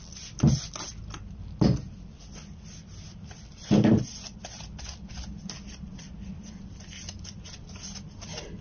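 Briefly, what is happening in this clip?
Black rubber gloves rustling and rubbing as hands handle craft bottles and supplies.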